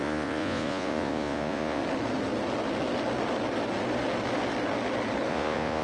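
A full pack of sidecar motocross outfits accelerating away from the start together, many engines at full throttle blending into one dense, steady drone.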